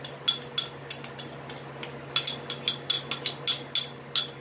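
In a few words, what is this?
spoon and bowl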